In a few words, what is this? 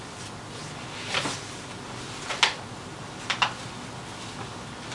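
paper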